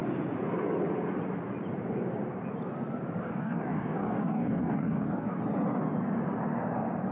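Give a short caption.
Blue Angels F/A-18 Hornet jets passing low overhead.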